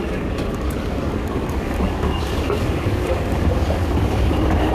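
Steady low vehicle rumble under a noisy hiss, with scattered light clicks and knocks and one sharper click a little past halfway.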